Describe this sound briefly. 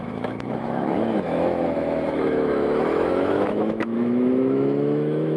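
Yamaha R1's inline-four engine accelerating, its pitch climbing steadily, with wind rushing over the microphone.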